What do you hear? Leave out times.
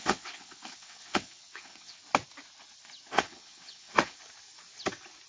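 Machete chopping at the woody stalk of a palm fruit bunch.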